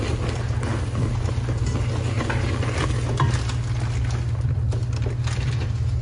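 Spatula stirring thick melted marshmallow and butter in a stainless steel pot: soft, sticky scraping with a small click about three and a half seconds in, over a steady low hum.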